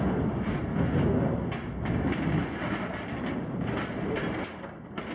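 A crowd of passengers walking through a boarding corridor: footsteps and rolling suitcase wheels making a steady, irregular clatter.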